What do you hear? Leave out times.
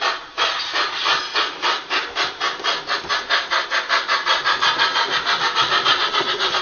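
Steam-exhaust chuffs from the ESU LokSound 5 sound decoder in a Gauge 1 brass model of a Prussian T3 (class 89) tank locomotive, played through the model's speaker as it runs. The chuffs start slow and quicken steadily into a rapid, even beat as the locomotive gathers speed.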